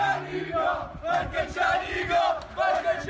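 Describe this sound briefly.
A group of voices chanting or shouting together in a loud, rhythmic chant.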